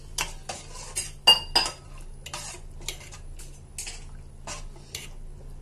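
Metal spoon stirring curry in a stainless-steel pot, clinking and scraping against the pot about two or three times a second. One louder ringing clink comes about a second in.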